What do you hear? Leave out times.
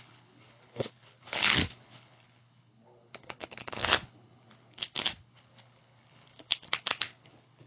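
A deck of game cards being handled in the hands: fanned, slid through and squared into a pile. It comes in irregular short bursts of flicking and scraping, with a few sharp taps and brief pauses between.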